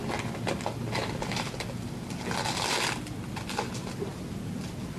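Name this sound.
plastic wrapping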